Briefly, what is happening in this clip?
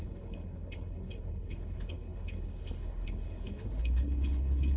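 Inside a car: the engine and road rumble.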